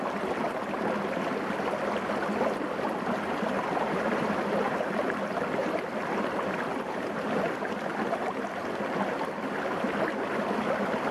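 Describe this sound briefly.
Shallow forest stream flowing and burbling steadily over rocks, close up at water level.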